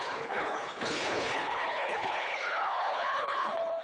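A wrestler's body hitting the wrestling ring's canvas mat with a thud about a second in, amid shouting voices from the crowd.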